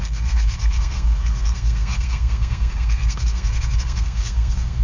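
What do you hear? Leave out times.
Coloured pencil scratching on sketchbook paper in quick, repeated back-and-forth shading strokes, close to the microphone.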